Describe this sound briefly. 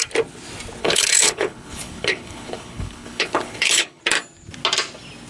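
Hand socket ratchet clicking in repeated bursts of quick strokes, running down the self-threading bolts that hold a new spindle assembly to a riding mower deck.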